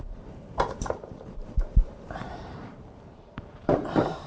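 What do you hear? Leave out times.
Clinks and knocks of a spoon, a ceramic mixing bowl and a glass baking dish as a diced sweet potato and apple mixture is scraped and tipped into the dish. About a dozen sharp clinks.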